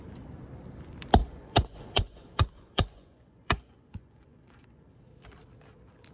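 Hammer striking a snake tool, a hooked shingle nail remover, to work roofing nails loose under old three-tab asphalt shingles: six sharp blows in a quick run starting about a second in.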